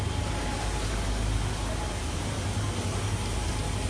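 Boat engine running with a steady low rumble, with no change in pitch or loudness.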